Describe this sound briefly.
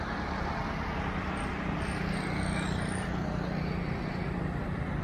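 A car driving.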